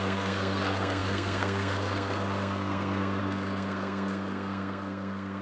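Stiga Twinclip 950 SQ AE cordless mower running steadily, its electric motor spinning the double-layered twin-clip blade as it cuts and mulches grass, a steady hum at constant pitch.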